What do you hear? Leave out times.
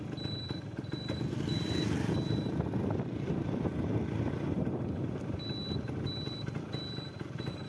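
Suzuki Samurai two-stroke motorcycle engine running as the bike is ridden along.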